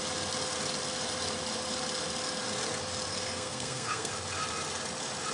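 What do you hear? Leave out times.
Meba 335DG metal-cutting band saw running.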